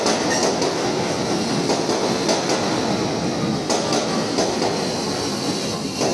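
Seibu 40000-series electric commuter train rolling into the station as it arrives: a steady rumble of wheels on rail, with irregular clicks as the wheels cross rail joints and points.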